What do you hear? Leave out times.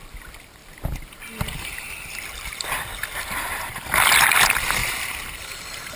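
Sea water splashing and sloshing over a camera held at the waterline, in repeated surges.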